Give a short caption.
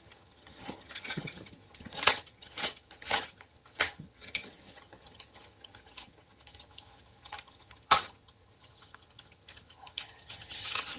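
Bubble wrap and plastic wrapping crinkling and rustling in irregular handfuls while packing tape is pulled and torn off, with a few sharp snaps.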